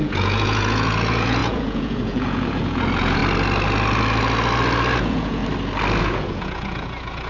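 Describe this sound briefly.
Farm tractor's diesel engine running under load as the tractor drives through deep mud. The engine is louder and harsher in several stretches, as if worked harder.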